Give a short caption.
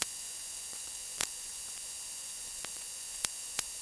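Steady electrical hum and hiss with a thin high whine, broken by frequent sharp crackling clicks.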